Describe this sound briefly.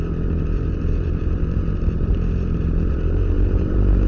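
Yamaha Aerox 155 scooter's single-cylinder four-stroke engine running under way, its note rising and falling as the throttle is worked.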